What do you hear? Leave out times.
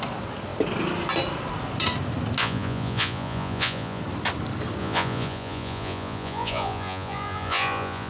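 A ring of roti dough frying in oil on a flat roti griddle, sizzling.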